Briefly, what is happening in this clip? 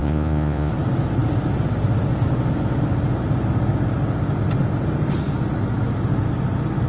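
Engine and running gear of a Zyryanin tracked all-terrain vehicle, heard from inside the cab, running steadily as it drives.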